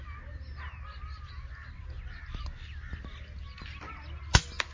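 Many birds chirping and calling together over a low steady hum. About four and a half seconds in comes one sharp crack, the loudest sound, followed closely by a smaller click.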